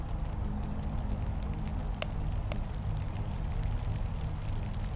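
Wood fire burning in a tin-can rocket stove over a steady rushing noise, with one sharp crackle a little over two seconds in and a fainter one half a second later.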